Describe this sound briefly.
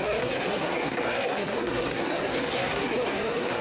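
Arctic Cat 600 twin two-stroke snowmobile engine held at full throttle: a steady high drone whose pitch wavers only slightly, under heavy wind rushing over the microphone.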